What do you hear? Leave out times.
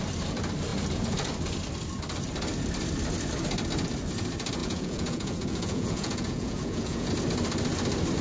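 A 1925 steam shunting locomotive running along the track, heard from inside its cab: a steady, even rumble of wheels and machinery.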